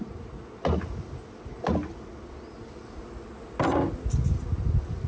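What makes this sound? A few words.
honeybees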